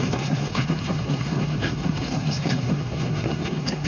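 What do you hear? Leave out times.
Snow shovels scooping and throwing deep snow.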